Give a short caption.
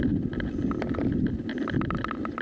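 Mountain bike rolling fast down a loose gravel track: a steady rumble of wind on the microphone and tyres on gravel, broken by frequent short clicks and rattles from stones and the bike.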